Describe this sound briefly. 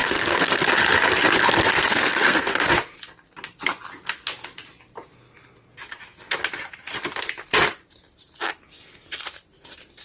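Plastic MRE packaging being crinkled and torn while pouches are handled and opened for the flameless ration heater. The rustling comes in a few long spells.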